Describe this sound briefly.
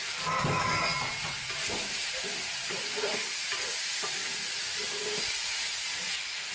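Chicken pieces tipped into a hot wok of sautéed onions.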